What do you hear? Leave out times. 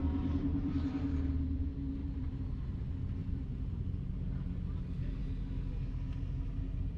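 Holden VZ SS Ute's 5.7-litre V8 running at low speed, heard from inside the cabin while the car is driven slowly.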